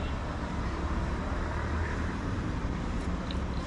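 City street traffic noise: a steady low rumble of cars on the road alongside.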